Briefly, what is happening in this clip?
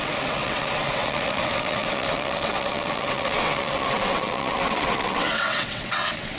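Steady noise of a vehicle going past outside, slowly growing louder.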